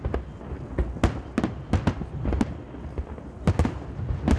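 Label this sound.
fireworks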